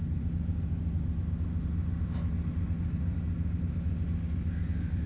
tractor chopping fallen brushes and grasshopper singing in the grass